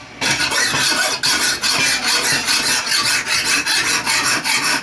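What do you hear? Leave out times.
Hand file rasping back and forth across the steel blade of a newly forged knife in quick, steady strokes, filing the blade's edge.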